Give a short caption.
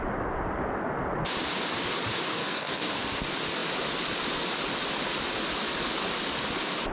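Steady rush of river current flowing over a shallow rocky streambed.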